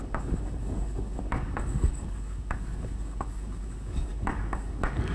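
Chalk writing on a blackboard: irregular sharp taps and short scratches as letters are written.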